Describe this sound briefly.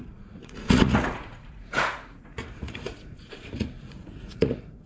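Hand jab saw cutting through a drywall ceiling for an old-work box, in three long runs of rapid back-and-forth strokes. After them come scattered light knocks and scrapes.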